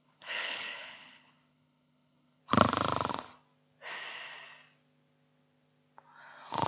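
A person performing exaggerated snoring into a microphone: a loud rattling snore on each in-breath, then a softer breathy out-breath, three times in slow rhythm. It is acted snoring, standing for the innkeeper sleeping.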